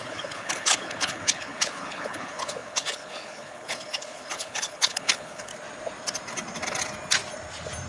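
Metal nail file scraped again and again down a ferrocerium fire-starter rod, a series of short, irregular scrapes. The file's edge is rounded, so it takes a lot of force to throw sparks.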